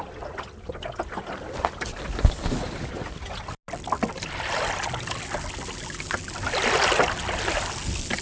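Water sloshing and splashing along the hull of a small open sailing dinghy, a Welsford Navigator under sail, with a few scattered knocks. The sound breaks off for an instant about three and a half seconds in.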